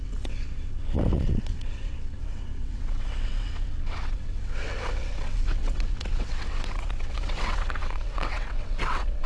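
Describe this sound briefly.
Footsteps crunching on packed snow.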